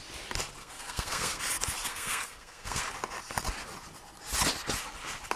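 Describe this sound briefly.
Camera handling noise as the camera is propped up and steadied on the floor: irregular rustles and small knocks.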